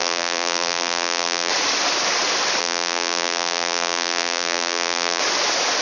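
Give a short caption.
Small waterfall spilling down granite ledges into a pool: a steady, bright hiss of falling and splashing water that never changes.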